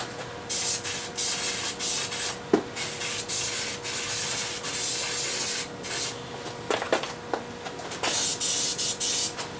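Duplicolor aerosol spray-paint can hissing in long bursts broken by short pauses as a coat is sprayed across a car fender, with a few faint clicks.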